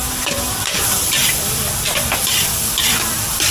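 Metal spatula and ladle scraping and tossing minced meat in a large steel wok over a steady frying sizzle. The scrapes come irregularly, about twice a second.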